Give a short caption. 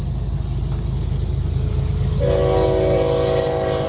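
Union Pacific freight train passing.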